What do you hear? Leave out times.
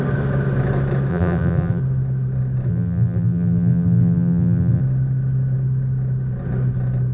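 Subaru Impreza WRX STI's turbocharged flat-four running through an A.R.T. titanium aftermarket exhaust while the car is driven, a steady deep drone muffled by the camera's waterproof case.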